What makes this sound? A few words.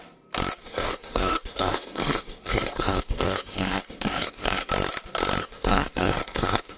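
impact wrench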